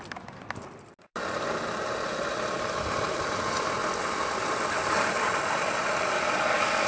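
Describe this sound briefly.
Battery-powered lure coursing machine running.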